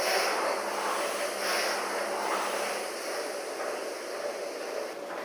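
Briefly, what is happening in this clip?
Air-resistance rowing machine in use.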